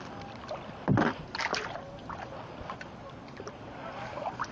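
Kayak paddling in calm water: the paddle blade dipping and splashing, with small drips and laps of water. A sharp knock or splash about a second in is the loudest sound, followed by a second cluster of splashes about half a second later.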